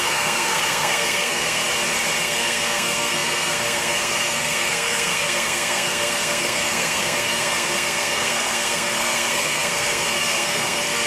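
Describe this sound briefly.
Countertop blender motor running steadily at full speed, puréeing a red chile and tomato adobo sauce.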